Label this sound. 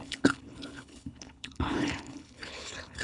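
chewing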